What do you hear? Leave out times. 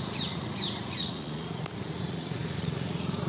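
Parrots and other birds calling.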